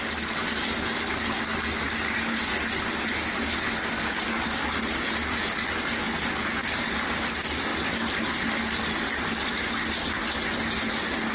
Sound effects > Objects / House appliances
WATRPlmb Samsung Galaxy Smartphone, CU Bathtub Turn On, Filling, Turn Off Nicholas Judy TDC
A bathtub turning on, filling up and turning off.
bathtub, fill, fill-up